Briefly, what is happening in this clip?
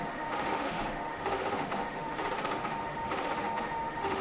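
A single sharp click.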